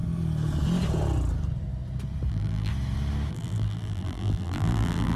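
Quad (ATV) engine running close by, its pitch rising and falling a few times as it is revved and eased off.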